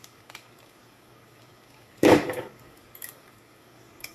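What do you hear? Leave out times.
Small metal clicks and taps as a precision screwdriver tightens the pivot screw of a balisong (butterfly knife) to take up a loose blade.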